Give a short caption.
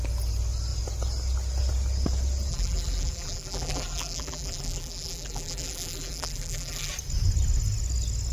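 Insects chirring steadily in a high, evenly pulsing band, over a low rumble, with a few faint clicks.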